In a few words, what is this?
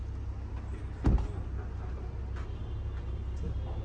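car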